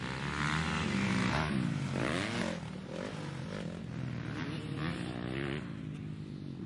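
Several dirt bike engines revving up and down as the bikes ride the track and clear a jump. The engine pitch rises and falls, loudest about one to two seconds in.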